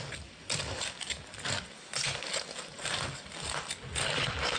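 A metal spatula stirring a wok full of cooked crabs: irregular scraping and clattering of crab shells against the aluminium pan, several knocks a second.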